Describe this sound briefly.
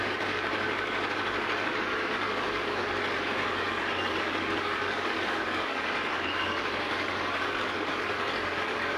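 Tractor diesel engine running steadily under way, its pitch rising and falling slightly as the engine speed shifts.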